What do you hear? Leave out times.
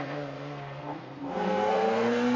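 Racing hatchbacks on a hillclimb course, their engines revving hard and dropping through gear changes and corners as several cars pass one after another. The engine note rises and falls again and again, broken by abrupt cuts between cars.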